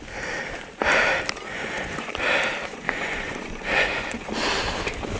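A cyclist breathing hard, one noisy breath roughly every second, over a low rumble of wind and tyres on the trail.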